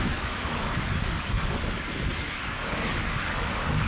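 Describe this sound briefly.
Wind buffeting the microphone over outdoor background noise.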